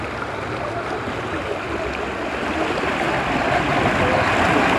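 Rushing river water in small rapids, a steady wash that grows gradually louder.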